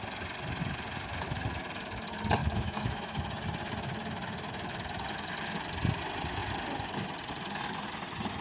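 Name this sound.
tractor engine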